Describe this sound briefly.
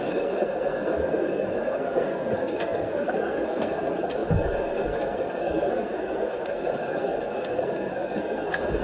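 Underwater sound of a pool during play, picked up by a submerged camera: a steady rushing hiss of churned water with irregular low thumps and a few sharp clicks.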